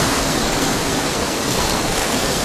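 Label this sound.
wind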